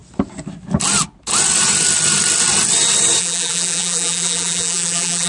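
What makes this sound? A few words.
power tool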